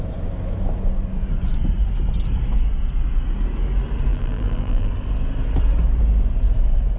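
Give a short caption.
A four-wheel-drive vehicle heard from inside the cabin as it crawls down a steep dirt track: a steady low rumble of engine and tyres, with scattered small rattles and clicks.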